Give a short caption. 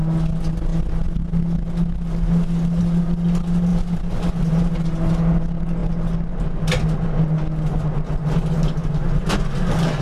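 Race car engines heard from inside the cabin.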